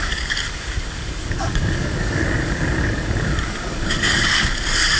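Low wind rumble on the microphone. About four seconds in, a second or so of rustling starts.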